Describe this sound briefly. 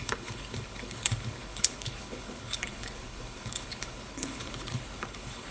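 Light clicks and taps of small metal and plastic parts and hand tools being handled while a shock absorber is fitted to an RC buggy chassis.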